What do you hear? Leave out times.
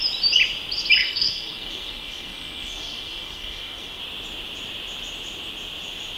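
A chorus of frogs calling in one steady high-pitched drone.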